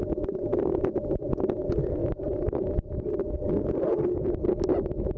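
Muffled underwater sound from a camera moving through a shallow river: a dense low rush of water with many small, irregular clicks and knocks.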